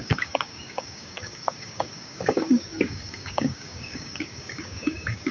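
Footsteps on stone steps, irregular soft knocks and scuffs of shoes and sandals, over a steady high drone of insects in the trees.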